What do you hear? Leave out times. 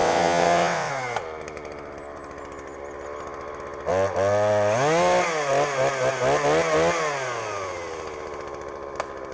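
Dolmar PS-3 chainsaw's 33 cc two-stroke engine idling and being revved. It gives a few short throttle blips.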